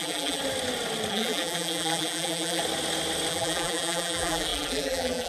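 QS mid-drive electric motor running under throttle, driving the new chain and spinning the rear wheel of the bike on its stand. It makes a smooth, steady electric whine with chain noise, its pitch shifting slightly as the throttle varies.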